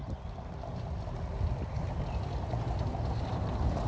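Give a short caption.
Wind rumbling on the microphone over steady outdoor street and traffic noise, with faint voices in the background.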